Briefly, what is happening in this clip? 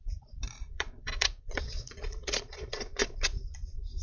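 Irregular light clicks and taps of fingers handling parts inside an opened Lenovo ThinkPad T460s laptop.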